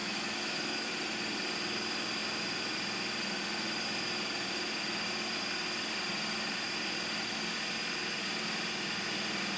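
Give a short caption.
Ninja Creami ice cream maker's motor running steadily with a high whine as its paddle spins through a frozen pint of pineapple.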